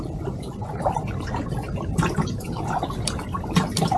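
Small water sounds of dripping and lapping against a kayak hull, with scattered light clicks and taps.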